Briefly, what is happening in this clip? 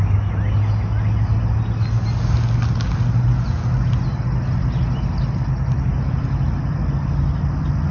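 Outdoor ambience: a low rumbling background with faint insect chirps.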